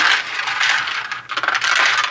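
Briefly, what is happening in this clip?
Silver-tone metal necklace of bar-link chain and round metal beads jingling and clinking against itself as it is untangled and lifted by hand, in bursts of rattling with short pauses.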